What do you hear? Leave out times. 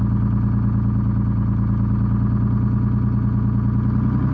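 Detroit Diesel 6-71 two-stroke diesel started up, heard at the bus's exhaust outlet.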